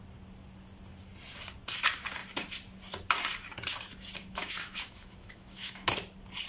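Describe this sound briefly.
Tarot deck being shuffled and handled.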